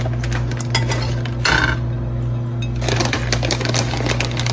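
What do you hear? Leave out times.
Dishes and a utensil clinking and tapping lightly against a ceramic bowl.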